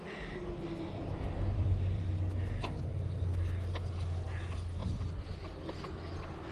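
A motor vehicle's engine running as a steady low hum that grows louder over the first couple of seconds and eases off after about five, with a few sharp clicks over it.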